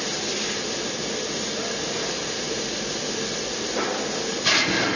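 Steady industrial din of forge machinery working red-hot metal, with a louder burst of noise about four and a half seconds in.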